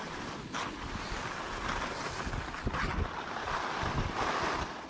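Skis sliding and scraping over packed snow in swelling rushes, with wind buffeting the action camera's microphone.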